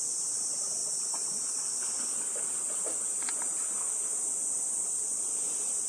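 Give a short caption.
A steady, high-pitched chorus of summer insects that does not let up, with a few faint short chirps now and then.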